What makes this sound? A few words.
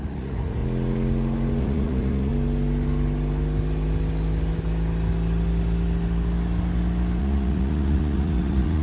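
vehicle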